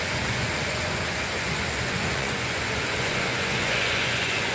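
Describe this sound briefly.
Steady heavy rain falling on a garden in a thunderstorm, an even hiss with a low rumble underneath.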